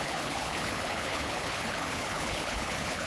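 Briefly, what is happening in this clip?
Rocky stream swollen after several inches of rain, water rushing and babbling over boulders and riffles in a steady, unbroken flow.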